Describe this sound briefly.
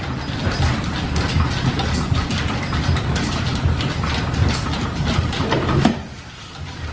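Line-shaft-driven machine tools running under steam power: a steady mechanical clatter full of small rapid clicks.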